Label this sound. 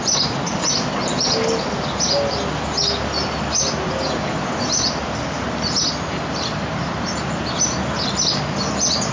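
bird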